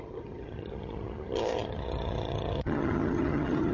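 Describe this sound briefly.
Camaro ZL1's V8 engine heard from inside the cabin at highway speed over road noise, its note rising and falling with the throttle. The sound changes abruptly several times where the footage is cut.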